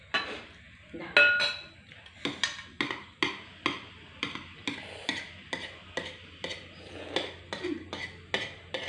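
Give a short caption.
Metal spoons and forks clinking and scraping against plates as two people eat.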